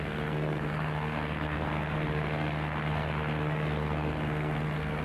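Single-engine light propeller aircraft running steadily in level flight: a continuous engine and propeller drone with a low hum and a rushing hiss above it.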